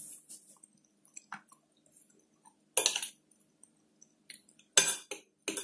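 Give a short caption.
Metal fork and spoon clinking and scraping against a ceramic plate as food is cut.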